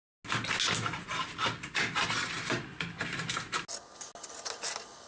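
Clicks, knocks and rubbing as a large circuit board of a Bendix 18804-1A compass coupler is handled and turned over against its metal chassis, beginning after a moment of silence with the sharpest knock about half a second in.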